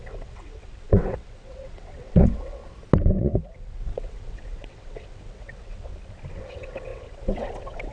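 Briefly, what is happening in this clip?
Muffled underwater sound heard through a camera housing: low churning of water and bubbles.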